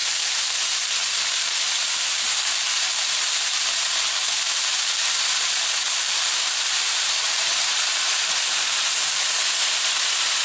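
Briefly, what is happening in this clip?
Raw ground turkey sizzling in hot vegetable oil in a large stainless steel frying pan, a steady even hiss.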